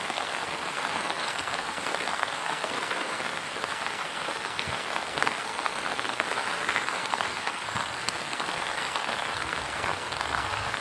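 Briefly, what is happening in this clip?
Steady monsoon rain falling, an even continuous hiss of rain on leaves, ground and water.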